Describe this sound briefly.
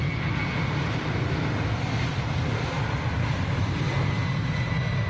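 Turbofan engines of a jet airliner spooling up to takeoff thrust.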